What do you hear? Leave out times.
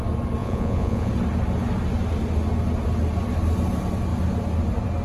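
Interior running noise of a Mercedes-Benz OC500LE bus under way, heard from inside the passenger cabin: the M447hLAG six-cylinder turbocharged CNG engine and road noise make a steady low drone, with faint higher tones riding on it.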